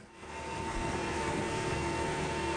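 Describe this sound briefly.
Honda 250 V6 four-stroke outboard running the boat at speed.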